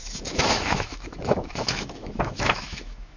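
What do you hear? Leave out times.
Soft, irregular rubbing and rustling with scattered faint clicks: fingers and fabric moving against a handheld phone as it is shifted about.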